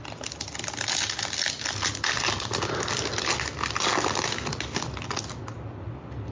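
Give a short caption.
Foil wrapper of a Panini Prizm card pack being torn open by hand, crinkling and crackling.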